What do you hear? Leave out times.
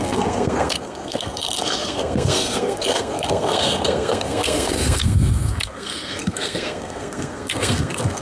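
A person eating rice and smoked pork by hand, close-miked. Wet chewing and smacking clicks mix with fingers scraping and pressing rice on a banana leaf.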